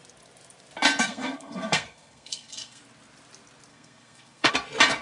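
Lodge cast-iron Dutch oven being pushed into a wood-fired brick oven, scraping over the oven floor. There is a loud scrape about a second in and a rattling metal clatter near the end.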